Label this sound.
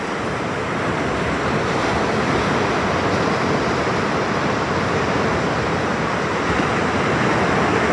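ocean waves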